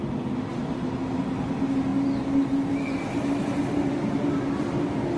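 JR 185 series electric train pulling out and gathering speed past the platform: a steady rolling noise of wheels on rails with a motor hum that rises slightly in pitch, then holds.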